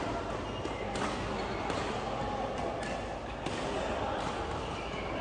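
Badminton rackets striking shuttlecocks during rallies on several courts, sharp pops about once a second, over the chatter of players.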